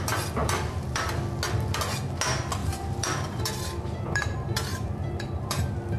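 Steel teppanyaki spatulas clanking and scraping on a hot flat-top griddle as fried rice is chopped and tossed, many quick sharp strikes, with a light sizzle underneath.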